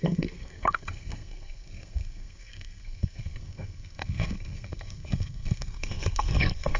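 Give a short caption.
Water gurgling and bubbling.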